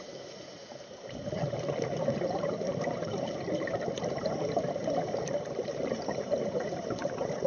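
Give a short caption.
Scuba diver breathing through a regulator underwater.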